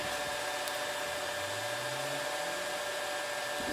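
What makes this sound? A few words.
sewing machine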